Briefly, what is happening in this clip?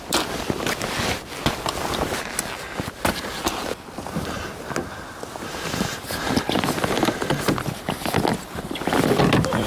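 Gear being unloaded from a kayak: scattered knocks and thunks against the hull and the rustle of dry bags being pulled out and set down on rock.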